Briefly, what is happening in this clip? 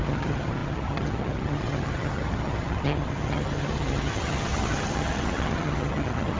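Steady road traffic: cars and trucks driving past.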